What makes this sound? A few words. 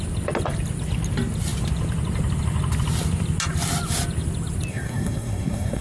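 water splash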